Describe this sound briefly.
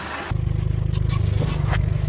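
A car tyre rolling slowly onto objects on asphalt and crushing them, in a string of short clips that cut abruptly one to the next. Crunching and sharp cracks, among them a large eggshell breaking under the tread, sound over the low rumble of the car.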